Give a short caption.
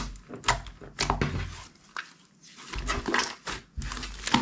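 Hands squishing and kneading slime, giving a dense run of irregular sticky clicks and pops with a couple of short pauses.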